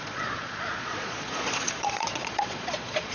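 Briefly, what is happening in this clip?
Crows cawing faintly and repeatedly in the background.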